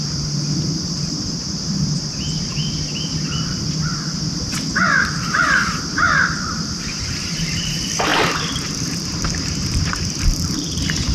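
Steady, high-pitched insect chorus over a calm lake, with a bird giving three harsh caws about five seconds in. A few sharp knocks follow near the end.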